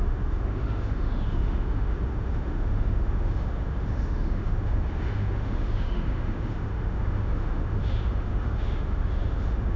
Seagulls, fishing trawlers, cooling units - the typical sounds of a fishing port. Zoom H2.